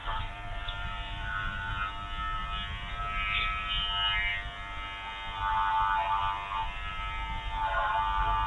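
Electric dog-grooming clippers running with a steady buzz while trimming a curly dog coat, the sound turning rougher a few times as the blades work through the hair.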